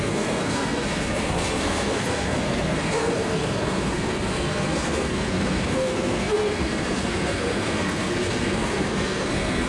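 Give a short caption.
Freight train cars of a mixed manifest rolling past close by: steel wheels running on the rails in a steady, loud, unbroken noise.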